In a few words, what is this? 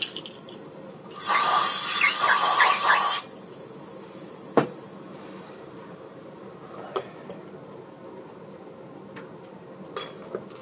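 aerosol spray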